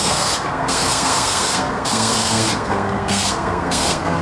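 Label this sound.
spray paint can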